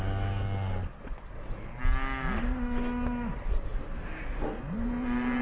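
Cattle mooing: three long moos, a low one at the start, then two higher, held calls about one and a half seconds in and near the end.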